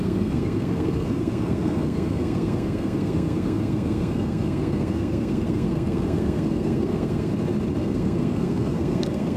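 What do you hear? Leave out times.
Steady cabin roar of a Boeing 737-800 on final approach, heard from inside the cabin over the wing: engine and airflow noise as an even low rumble that holds its level throughout.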